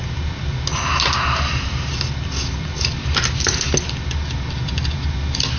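Small metallic clicks and a short scrape from oboe keys and a steel pivot rod being handled and slid back into the key posts, with a steady low hum underneath.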